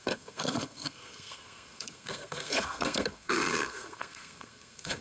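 Handling noises from plastic model horses being moved about: a run of clicks and knocks, with a short burst of rustling about three and a half seconds in.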